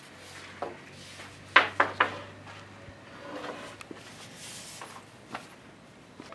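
Wooden boards and a long wooden strip being handled: three sharp wooden knocks close together about one and a half seconds in, with lighter knocks and rubbing around them, over a faint low hum.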